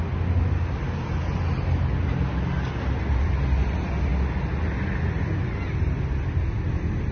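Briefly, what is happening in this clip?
Street traffic: cars and other motor vehicles driving past, a steady mix of engine and tyre noise with engine pitches rising and falling as they go by.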